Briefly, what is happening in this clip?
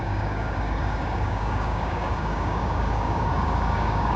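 Heavy diesel truck engine running while the truck drives along, with road and traffic noise.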